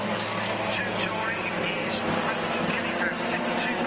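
A pack of racing karts' two-stroke engines buzzing around the circuit. The pitch of the engines keeps rising and falling as the karts accelerate out of corners and back off into them.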